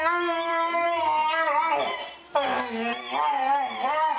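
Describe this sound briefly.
A dog howling and moaning in long, wavering, drawn-out calls, five or six in a row with short breaks between them: a dog's 'talking'.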